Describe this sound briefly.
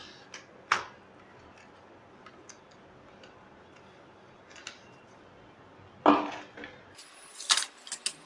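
Irregular clicks, taps and clatter of plastic and metal parts handled on a tabletop as a Dell Latitude E6410 laptop's plastic palmrest is worked loose and lifted off its chassis.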